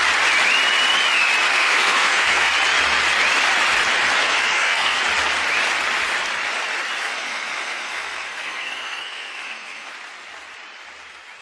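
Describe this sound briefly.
Audience applauding.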